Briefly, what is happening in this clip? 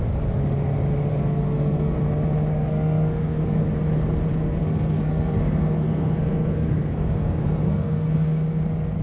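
Motorcycle engine heard from the moving bike.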